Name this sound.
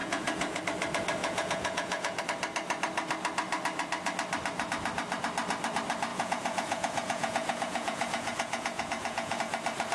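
hydraulic breaker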